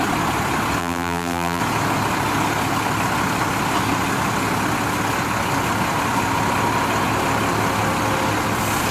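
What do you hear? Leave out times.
Cummins 5.9L diesel engine of a Ford F800 work truck running steadily.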